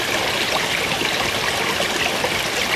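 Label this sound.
stream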